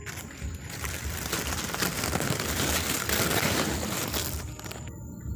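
Leaves and plant stems rustling and brushing against the microphone as someone pushes through dense forest undergrowth, building louder toward the middle, with two sharp snaps about two and three seconds in.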